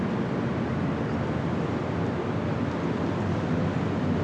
a, Diagonal 39b Sur, Bogotá, Colombia - Park N ° 1 New Villa mayor
Neighborhood Park No.1 New Villa mayor. We can hear the sound of the night city, very close by the neighborhood watchman who circulates through the neighborhood on a cycle with his whistle, we can hear some people talking very far away and a dog barking.
16 May 2021, 21:00